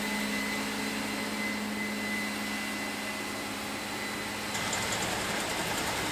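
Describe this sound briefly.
Case IH 7120 combine harvester running under load while cutting wheat: a steady, loud engine drone with a constant high whine over it.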